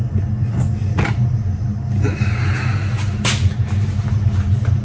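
Black rubber gloves being pulled off and handled, giving a few short rubbery snaps and a brief scratchy rustle about halfway through, over a steady low electrical hum.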